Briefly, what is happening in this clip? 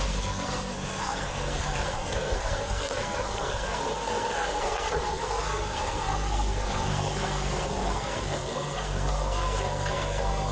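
Hand ice auger boring through lake ice: the blades make a steady grinding scrape as the crank is turned.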